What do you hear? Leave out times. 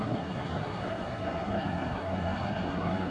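Diesel locomotive engines running with a steady drone, broken by a few short, sharp, high-pitched squeals and clanks of steel on steel.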